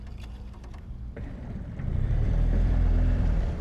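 Boat motor running, a low hum that swells up about one and a half seconds in and dies away near the end.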